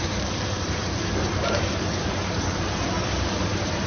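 Squid and eggplant sizzling over a charcoal grill: a steady hiss with a few faint clicks.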